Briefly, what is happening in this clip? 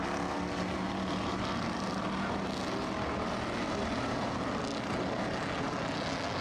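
A pack of Ford Crown Victoria race cars with V8 engines running laps on a dirt oval. Several engines sound at once, their pitch rising and falling as the cars accelerate and pass.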